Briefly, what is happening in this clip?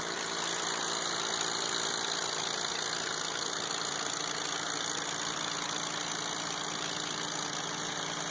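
Briggs & Stratton I/C 18.5 hp twin-cylinder engine running steadily with no muffler, loud enough to distort the recording, on a test run of a homemade wood chipper whose disc it drives.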